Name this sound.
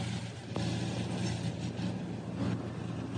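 excavator engine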